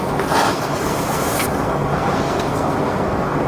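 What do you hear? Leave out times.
Room fan running with a steady noise.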